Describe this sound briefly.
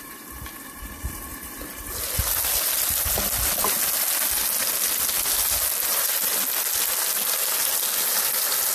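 Green beans, tomatoes and minced meat sizzling in a pan.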